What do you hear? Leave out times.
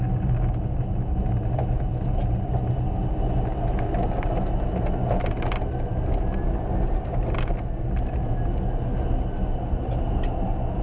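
Air Tractor 802's turboprop engine and spinning propeller running steadily at low power, heard from inside the cockpit as the plane rolls along a dirt farm road. The steady drone comes with a stream of small clicks and rattles.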